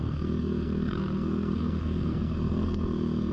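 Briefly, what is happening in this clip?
Sport ATV engine running while being ridden.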